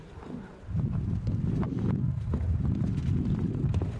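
Wind buffeting the microphone of a handheld camera: a loud, uneven low rumble that eases briefly near the start and then holds. A few faint knocks come through in the second half.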